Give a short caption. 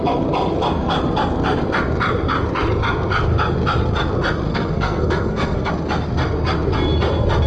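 Model steam locomotive running along the track.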